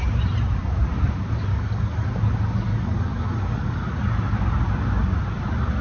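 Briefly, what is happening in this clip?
Outdoor ambience: a low rumble of road traffic.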